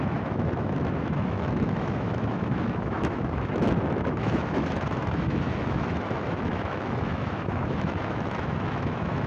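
Steady, heavy wind noise buffeting the microphone of a moving motorcycle, with a brief swell about three and a half seconds in as an oncoming truck passes.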